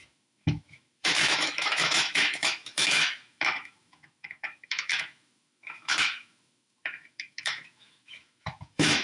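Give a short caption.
Small plastic clips clicking and clattering against a clear bowl as they are picked out of it and clipped onto its rim one after another, in irregular clicks with a few sharper snaps.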